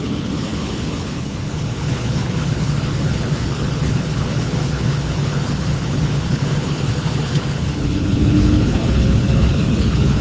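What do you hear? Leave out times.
Airliner cabin noise of an Embraer 190-E2 in descent, heard at a window seat: a steady low rumble of airflow and its Pratt & Whitney PW1900G geared turbofans.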